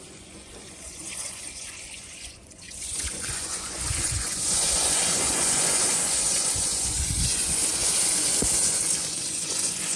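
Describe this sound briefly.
Garden hose running, its water spraying onto a small mud-caked toy car and splashing on the grass as the mud is rinsed off.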